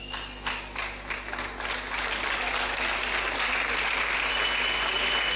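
A crowd clapping: a few scattered claps at first, thickening after about two seconds into steady applause that grows louder.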